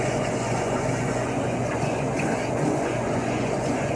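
Handheld shower sprayer running a steady stream of water into a dog's thick wet double coat in a bathtub, rinsing out the shampoo.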